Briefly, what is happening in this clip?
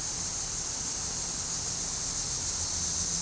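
Steady, high-pitched chorus of insects such as crickets, holding unbroken, with a faint low rumble underneath.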